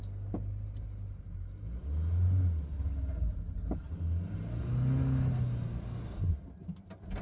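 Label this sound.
car engine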